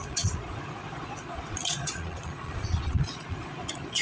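Light clicks and clinks as a bunch of small plastic roses is handled and turned in the hand, over a soft low rumble of handling, with the sharpest click about one and a half seconds in.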